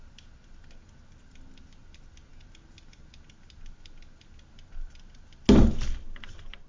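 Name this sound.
levitating speaker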